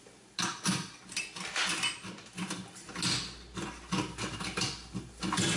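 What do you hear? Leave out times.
Irregular clicks and clatter of a metal nozzle being taken off and a larger one fitted on a hot air rework gun.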